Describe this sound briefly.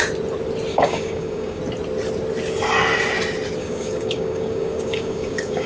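Handling noises.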